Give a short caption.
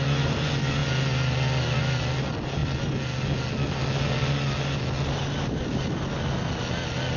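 Small petrol engine of a CY50 foldable mini cultivator running steadily under load while its tines till deep into the soil.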